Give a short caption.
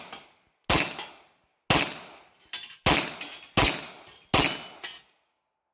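Tisas 1911A1 .45 ACP pistol firing at steel targets, about ten shots in all.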